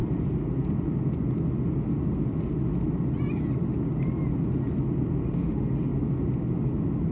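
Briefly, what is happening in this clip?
Steady, loud low cabin noise of a Boeing 737 MAX 8 during its climb after takeoff: its CFM LEAP-1B engines and the air rushing past the fuselage, heard from inside the cabin.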